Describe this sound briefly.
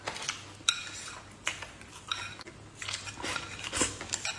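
Close-up chewing and mouth sounds of a person eating fried fish and rice, in repeated bites. Wooden chopsticks click against the bowl now and then.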